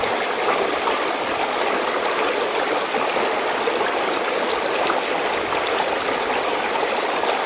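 Meltwater stream rushing over rocks from under a snow bridge: a steady, even rush of water that cuts off suddenly at the very end.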